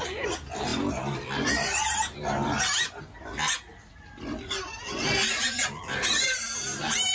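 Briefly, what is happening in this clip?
Several domestic pigs squealing loudly over and over, hungry and calling to be fed.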